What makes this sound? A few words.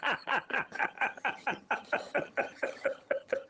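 laughter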